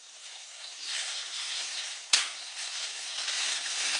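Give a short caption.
A broad-bladed knife chopping through the base of a cinnamon stem.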